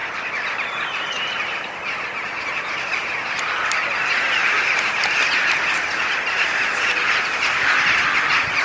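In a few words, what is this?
bird flock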